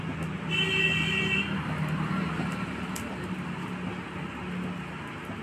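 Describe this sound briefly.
Steady rushing noise of a blacksmith's coal forge being blown.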